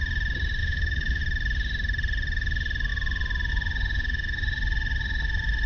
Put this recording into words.
great horned owls and screech owls are featured calling as I circle my tracks in a field, pre-dawn.